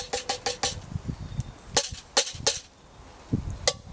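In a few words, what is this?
metal mug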